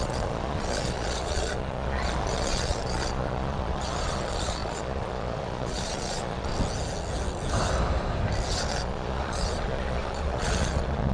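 Wind rumbling on the microphone, with short raspy hisses recurring irregularly about every second.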